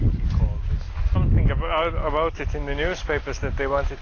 conversation with Andres Kurg and Ossi Kajas about history and trajectory of Baltijaam market